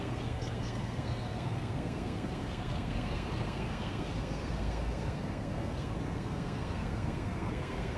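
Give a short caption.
Small birds chirping at scattered moments over a steady low outdoor rumble.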